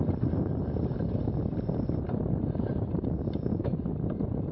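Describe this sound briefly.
Wind buffeting the camera microphone on the deck of a sailing yacht under way, a steady low rumble.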